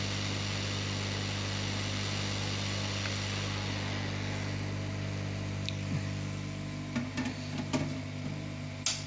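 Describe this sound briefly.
Hot air rework station blowing: a steady motor hum under a rush of hot air, used to desolder a shorted, burnt MOSFET from a laptop motherboard.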